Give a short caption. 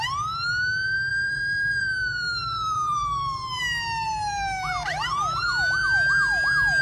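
Emergency-vehicle siren sound played from a smartphone: a wail that rises and slowly falls.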